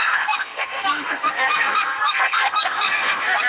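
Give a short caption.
A large flock of wild geese calling: many short, overlapping honks with no break.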